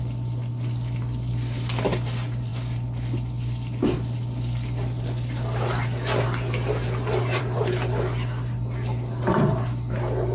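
A wooden spoon stirring thick, creamy tomato sauce in a skillet, scraping and sloshing in repeated strokes, after a few sharp taps from a seasoning shaker. A steady hum runs underneath.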